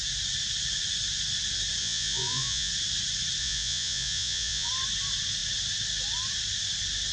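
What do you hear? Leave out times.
Steady high drone of a forest insect chorus.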